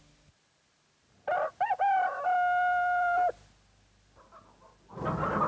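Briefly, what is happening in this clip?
Chickens clucking busily.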